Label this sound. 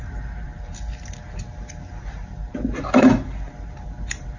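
water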